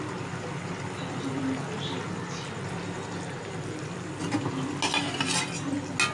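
Mustard fish gravy sizzling gently in a kadai as fried fish are laid into it, then a few sharp metal clinks, with one more a moment later, as a steel lid and spatula knock against the pan about two-thirds of the way through.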